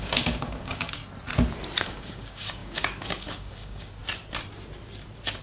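Tarot cards being shuffled and handled by hand: a scatter of faint, short clicks and slides of card on card.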